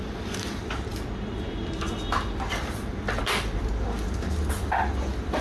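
Scattered light clicks and knocks of dental instruments being handled, the loudest about three and four and a half seconds in, over a steady low hum.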